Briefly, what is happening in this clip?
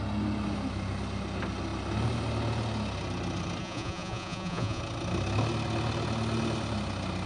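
JCB 3DX backhoe loader's four-cylinder diesel engine running steadily at low revs, its pitch shifting slightly a few times, with a couple of light knocks.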